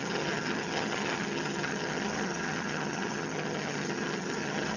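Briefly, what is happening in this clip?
Truck-mounted borewell drilling rig running.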